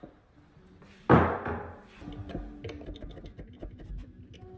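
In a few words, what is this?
knocking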